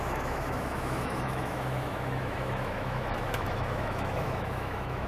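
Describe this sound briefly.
Six-cylinder diesel engine of a 1983 Mack CF611 fire engine idling steadily.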